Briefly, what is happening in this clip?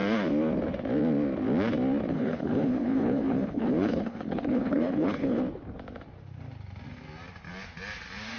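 Off-road dirt bike engine heard from the rider's helmet, revving up and down rapidly over rough trail with some rattling.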